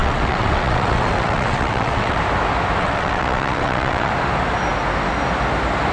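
Steady, even rumble and hiss of a distant approaching freight train hauled by a Bombardier TRAXX (E 186) electric locomotive, with no distinct tones.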